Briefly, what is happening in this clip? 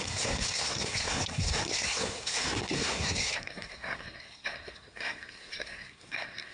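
Footsteps and a dog's paws crunching and rustling through dry fallen leaves on a dirt trail, a steady crackle broken by a couple of low rumbles.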